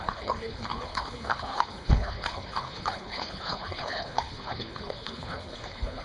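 Hoofbeats of a Welsh pony moving on a sand arena: a steady run of quick, light clip-clops. A dull low thump sounds about one and a half seconds in.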